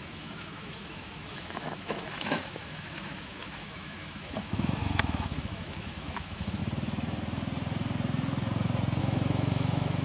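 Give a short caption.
Outdoor ambience: a steady, high-pitched insect drone.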